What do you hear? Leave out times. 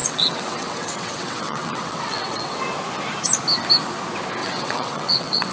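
Small birds chirping: short high chirps, often in quick pairs, scattered over a steady low background hum.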